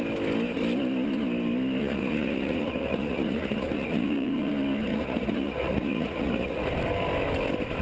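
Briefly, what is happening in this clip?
Dirt bike engine running hard on a trail ride, its revs rising and falling with the throttle, over heavy rattle and rushing noise.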